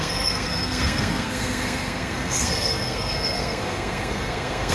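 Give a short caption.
MTR M-Train running slowly into a station with a low rumble and faint high wheel squeals.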